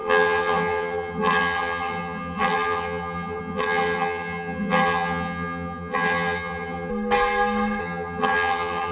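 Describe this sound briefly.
A single bronze church bell, bell 4 of a six-bell peal, swinging and rung alone.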